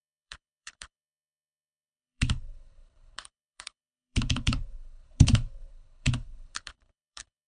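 Clicks and key presses on a computer mouse and keyboard. A few light, sharp clicks come first. From about two and a half seconds in there are louder clusters of clattering clicks, each with a dull thump under it.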